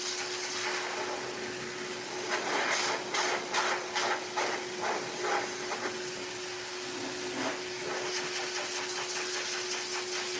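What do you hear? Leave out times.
Heavy-duty K9 dog dryer blowing steadily, a loud rush of air over a constant motor whine.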